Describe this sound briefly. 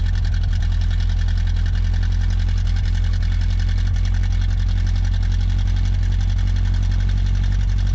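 Studebaker V8 engine in a 1949 Studebaker 2R16 truck idling steadily, heard close up at the muffler tailpipes, with a loud, deep exhaust note.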